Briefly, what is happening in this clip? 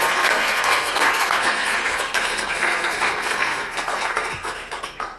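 Audience applauding.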